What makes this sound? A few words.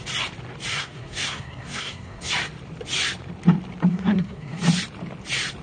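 broom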